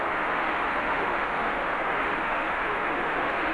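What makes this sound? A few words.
applause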